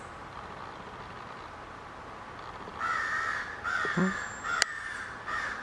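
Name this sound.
crow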